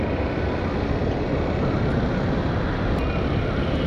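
Honda CB Hornet 160R single-cylinder motorcycle being ridden at steady speed: an even rush of wind and engine noise with a deep rumble on the rider's action-camera microphone.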